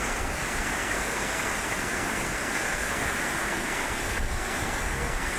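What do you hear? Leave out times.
Steady city street traffic noise: a continuous rush of passing cars with a low rumble underneath.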